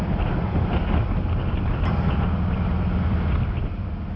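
Tow speedboat's engine running at speed under way, mixed with the rush of its wake and wind; a steady, loud noise heaviest in the low end.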